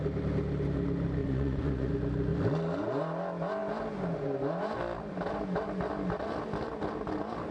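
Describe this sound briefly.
McLaren MP4-12C's twin-turbo 3.8-litre V8 with an Akrapovic exhaust, running cold: it idles steadily.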